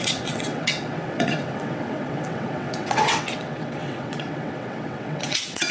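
Metal kitchen tongs clicking and clinking as spaghetti with clams is served from a frying pan onto plates: a few scattered sharp clicks, then a busier cluster with a brief metallic ring near the end. A faint steady hum lies underneath.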